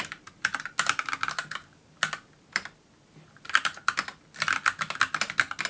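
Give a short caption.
Typing at an ordinary pace on a ZSA Moonlander split mechanical keyboard tented at about 40 degrees on its Platform stand: a fast stream of key clacks, with short gaps between bursts and a few longer pauses. There is no rattle from the stand's spring clip; the stand is essentially silent under normal typing.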